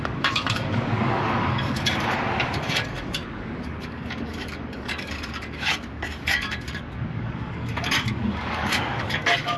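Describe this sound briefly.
A metal end piece being cut off by hand with a hand tool rather than a cutoff wheel: a run of irregular metallic clicks, clinks and scrapes.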